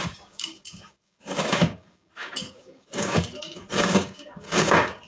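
Kitchen knife chopping an onion on a cutting board: about six short knocks of the blade striking the board, irregularly spaced roughly a second apart, the loudest near the end.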